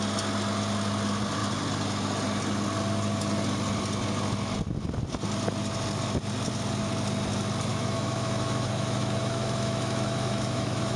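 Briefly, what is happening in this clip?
Farmall Cub tractor's small four-cylinder gasoline engine running steadily with an even, unchanging hum, now warmed up after a cold start.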